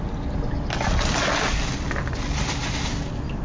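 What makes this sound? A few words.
pouring sugar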